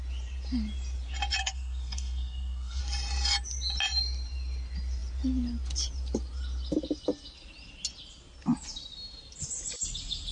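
Scattered knocks and clacks of a wooden rolling pin on a stone board as dough is rolled and handled, with birds chirping in the background.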